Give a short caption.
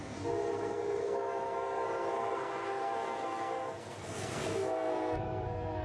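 Amtrak passenger train's locomotive air horn sounding a chord in a series of long blasts.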